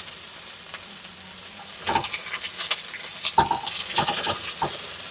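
A plastic spatula stirring and scraping sliced onion, jalapeño and garlic around a nonstick frying pan, with a few short squeaky scrapes and knocks from about two seconds in over a faint sizzle of oil.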